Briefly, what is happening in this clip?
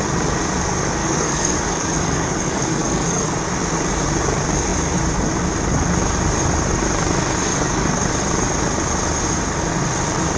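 Air ambulance helicopter running on the ground with its main rotor turning: steady turbine and rotor noise with a constant high whine.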